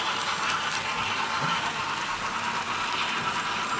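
Model freight train of tank wagons rolling along the layout track: a steady rolling wheel noise, with a few light clicks in the first second.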